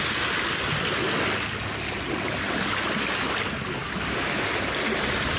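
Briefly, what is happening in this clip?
Thick wagyu sirloin steak sizzling on a wire grill over charcoal.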